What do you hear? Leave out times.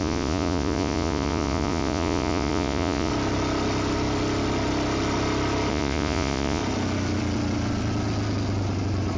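Motorcycle engine running as the bike rides up a winding mountain road, with steady wind and road noise.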